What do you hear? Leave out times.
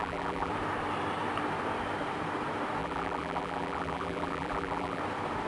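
Steady, even background noise with a faint steady hum underneath and no distinct events.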